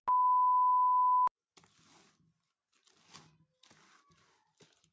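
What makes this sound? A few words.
plastic mailer bag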